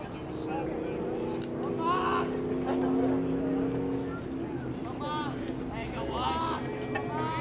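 A steady engine drone, a stack of held tones, that fades out about four and a half seconds in, with voices calling over it.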